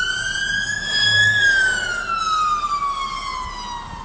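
Emergency vehicle siren wailing, heard from inside a car: a single tone rising over about a second and a half, then falling slowly.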